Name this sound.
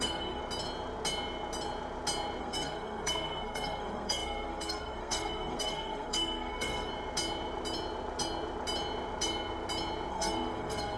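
crossing bell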